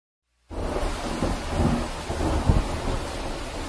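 Rain with low rumbling thunder, cutting in abruptly out of silence just under a second in.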